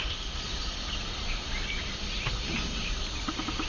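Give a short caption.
Outdoor garden ambience.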